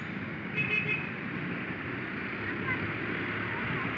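Steady road and engine noise from riding a motorcycle through city traffic, with a short vehicle horn toot about a second in.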